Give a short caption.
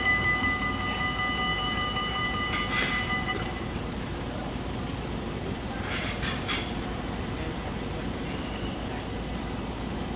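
Dutch level-crossing warning bells ringing steadily, the signal that the barriers are closing for an approaching train.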